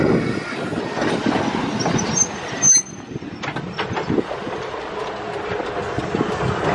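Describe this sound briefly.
1923 Chicago Aurora and Elgin interurban electric car No. 409 rolling slowly past: steel wheels rumbling and clicking over the rail joints.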